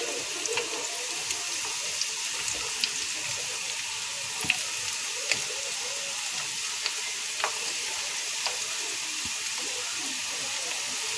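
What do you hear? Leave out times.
Breaded chicken lollipops deep-frying in hot oil: a steady sizzle with scattered small pops and crackles.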